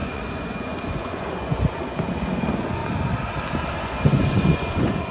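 HAL Light Combat Helicopter in flight: steady rotor and Shakti turboshaft engine noise with a thin steady high whine. The sound grows a little louder, with some low pulsing, from about three and a half seconds in.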